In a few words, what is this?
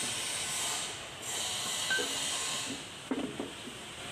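seal driver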